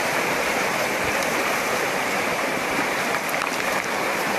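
Fast mountain river rushing over rocks and gravel: a steady, dense rush of water.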